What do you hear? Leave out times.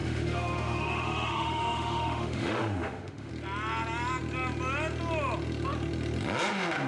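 Yamaha XJ6 600 cc inline-four motorcycle engine running loud through its exhaust with the muffler baffle removed, leaving a bare 3-inch pipe.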